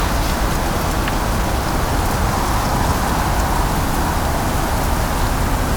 lotus pond, ueno, tokyo - winds through lotus leaves